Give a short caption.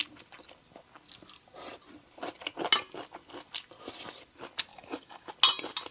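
Close-miked chewing of noodles and meat-stuffed fried gluten puffs: irregular wet mouth smacks and clicks that go on steadily.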